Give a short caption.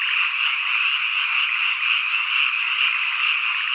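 A dense chorus of many frogs calling at once, their croaks overlapping into a steady, unbroken din.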